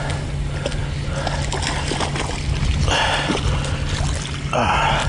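Hooked catfish splashing at the water's surface close to the bank as it is reeled in, with the sharpest splash about four and a half seconds in.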